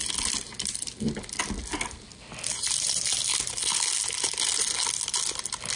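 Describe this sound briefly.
Thin pink wrapper on a small toy accessory being crinkled and torn open by hand. A few light handling clicks come first.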